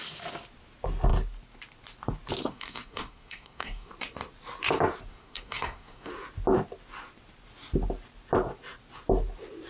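Loose plastic LEGO bricks pouring out of a plastic bag onto a pile in a dense rattling clatter that stops about half a second in. After that come scattered sharp plastic clicks as bricks are snapped together into stacks, with a few dull knocks as the stacks are set down on the table.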